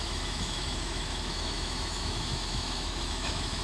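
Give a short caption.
Heavy diesel truck engine idling steadily, most likely the recovery low-loader's tractor unit, with a constant low hum.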